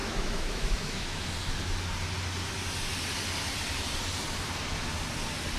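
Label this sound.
rain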